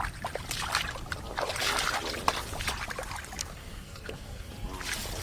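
Irregular wet splashes and squelches of hands groping through shallow muddy water among grass, feeling for catfish.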